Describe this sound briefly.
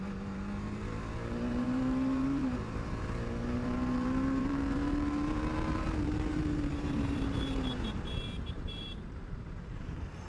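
BMW G 310 RR's single-cylinder engine pulling through the gears.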